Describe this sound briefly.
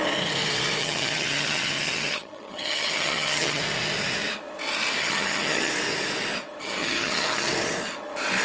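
A turning chisel cutting a spinning wooden blank on a wood lathe: a steady scraping hiss of steel on wood. It breaks off in short gaps again and again as the tool is lifted away, over a steady hum from the running lathe.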